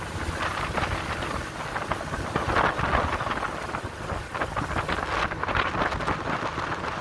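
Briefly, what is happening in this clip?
Wind buffeting the microphone and water rushing and slapping against the hull of a skiff under way, a dense crackling rumble that swells and eases without a clear engine tone.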